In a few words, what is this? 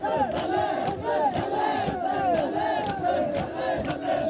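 chest beating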